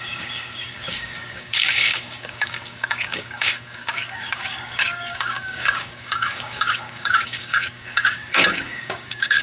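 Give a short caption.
A metal spoon stirring coffee in a mug, clinking against the sides in short, irregular taps.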